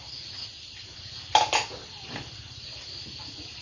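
Crickets chirring steadily in the background, with a short clatter of spoons against dishes about one and a half seconds in and a lighter clink a little later.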